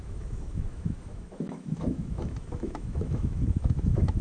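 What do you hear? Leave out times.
Wind buffeting the microphone.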